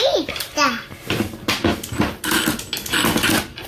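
Sharp clicks and knocks of screws and a steel TV mount plate being handled against the plastic back of a TV, the loudest knock about two seconds in, with a child's voice briefly near the start.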